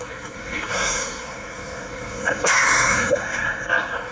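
A man retching: one loud, sudden heave about two and a half seconds in that tails off within a second, after fainter breathy sounds, and a smaller heave near the end.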